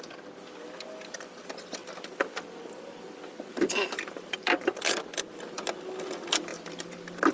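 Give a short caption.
Workshop handling sounds: tools and metal parts clicking, clattering and knocking as the lathe's motor mount and drive belt are worked on by hand.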